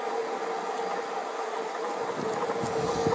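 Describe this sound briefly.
Yamaha YPJ-TC e-bike's mid-drive assist motor whining at a steady pitch under pedalling.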